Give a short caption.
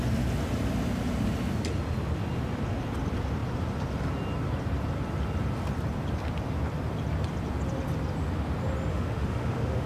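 Steady low engine hum.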